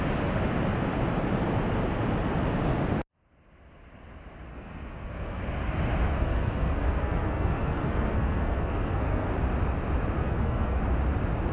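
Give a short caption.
Waterfall rushing: a loud, steady roar of falling water.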